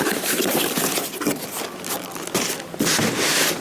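A small cardboard box being handled and opened: short scrapes, taps and rustles of the cardboard and its flaps, with a longer, louder rustle about three seconds in.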